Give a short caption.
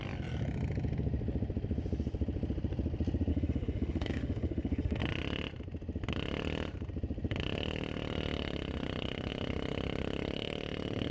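ATV engine running hard under load, revving up and down as the quad's tires spin and dig in deep snow and ice without getting through.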